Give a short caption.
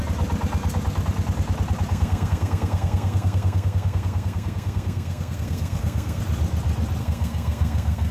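Công nông farm truck's single-cylinder diesel engine chugging with a fast, even thump as the truck drives off.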